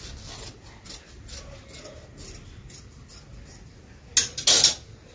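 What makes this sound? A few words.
rooster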